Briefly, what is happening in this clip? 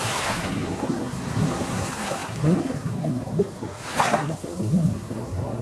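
Sea waves lapping and washing ashore.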